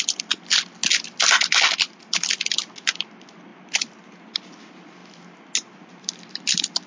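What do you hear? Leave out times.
Foil wrapper of a Topps Finest trading-card pack crinkling in bursts of sharp crackles as it is torn open and the cards are pulled out.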